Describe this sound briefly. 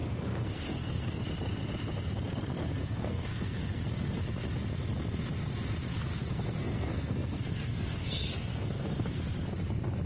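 Motorcycle engine running steadily on the move, with heavy wind rumble on the microphone.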